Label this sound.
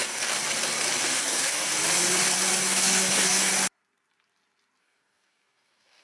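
blender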